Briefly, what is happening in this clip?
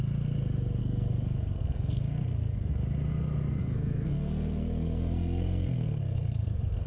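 Motorcycle engine running while riding, the rider's own bike heard close up. After a couple of abrupt changes in the sound, the engine note rises and falls repeatedly as the throttle is worked.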